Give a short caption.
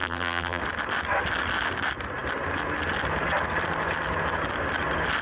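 Classic Mini oval racer's A-series four-cylinder engine running at a fairly steady pitch, heard from inside the stripped cabin under heavy wind and road noise.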